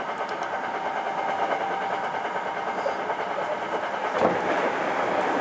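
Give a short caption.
Hankyu 9300-series electric train running along the line, a steady rumble of wheels on rail heard from inside the front of the train.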